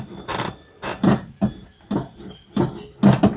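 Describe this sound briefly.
Accelerator pedal, throttle cable and linkage on a FiTech Go EFI 4 throttle body, worked by hand with the engine off: a string of short, irregular creaks, rubs and clicks as the throttle is opened and let back.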